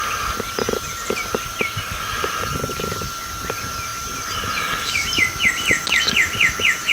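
A bird calling outdoors: scattered short chirps, then, about four and a half seconds in, a quick run of about ten downward-slurred notes, roughly four a second. Under it run a faint steady high tone and light irregular scuffs and knocks.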